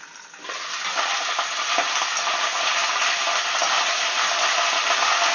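Chopped cabbage sizzling in garlic oil in a frying pan while it is stirred with wooden chopsticks. The sizzle jumps up about half a second in, as the lid comes off the pan, and then holds steady.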